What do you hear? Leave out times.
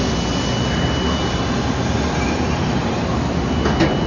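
Viper VTL-16/20M CNC vertical lathe running under power with a steady machine noise.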